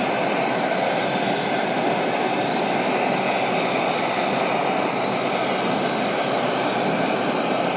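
Bars of soap frying in a pan of hot oil, giving a steady, dense sizzling and bubbling as the soap melts and foams.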